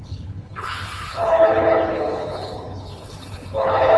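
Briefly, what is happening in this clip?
Norfolk Southern diesel locomotive's air horn sounding two long blasts, a short one.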